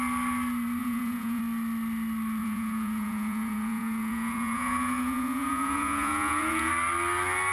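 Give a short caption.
Yamaha YZF-R6 inline-four engine heard onboard at speed: revs hold.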